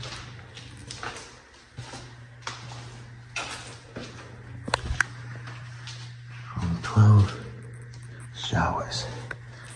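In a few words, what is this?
footsteps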